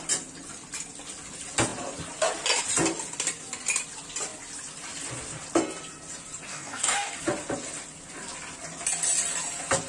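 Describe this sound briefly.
Steel plates, bowls and pots clattering and clinking as they are washed under a running tap in a stainless steel sink.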